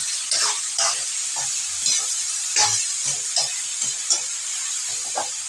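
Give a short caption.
Bottle gourd strips sizzling in a metal wok with a steady high hiss.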